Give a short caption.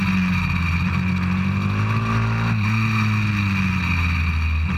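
190cc single-cylinder four-stroke pit bike engine heard onboard, its pitch repeatedly climbing under throttle and dropping sharply at gear shifts and corner entries.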